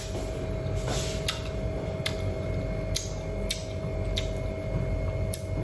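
Steady low mechanical rumble with a constant hum, broken by a dozen or so sharp clicks at irregular moments.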